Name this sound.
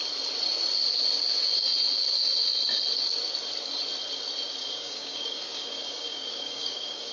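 frying oil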